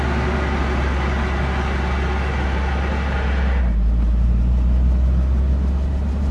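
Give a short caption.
Robinson R44 helicopter's engine and main rotor running on the ground just after start-up, heard from inside the cabin as a steady low drone.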